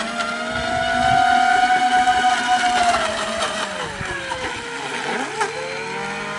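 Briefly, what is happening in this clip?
Small electric motors spinning the air propellers of homemade radio-controlled airboats.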